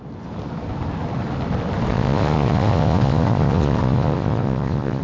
car sound
sound of car recorded in Warsaw
car, engine, field-recording, sound, street